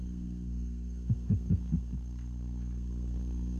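Steady electrical mains hum with a stack of buzzing overtones. About a second in comes a quick run of five short, low pulses.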